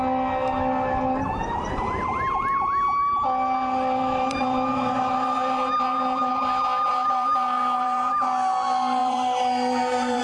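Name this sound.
fire engine siren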